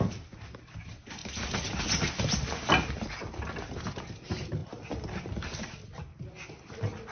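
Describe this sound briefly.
Young Portidoodle puppies (Portuguese Water Dog × Poodle) romping in play, their paws pattering and scrabbling on the floor mat and blanket, with many small light knocks and scuffs.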